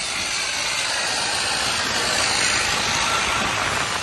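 John Deere 5039D tractor's three-cylinder diesel engine running steadily as it drives at road speed, mixed with wind and road noise from riding alongside it. The sound grows slightly louder as the tractor draws close.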